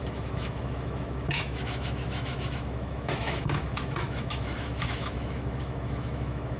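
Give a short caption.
Kitchen utensil sounds over a steady low hum.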